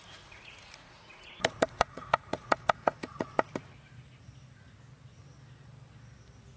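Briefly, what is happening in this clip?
Cleaver chopping raw mutton on a wooden chopping board: scattered knocks and rustling.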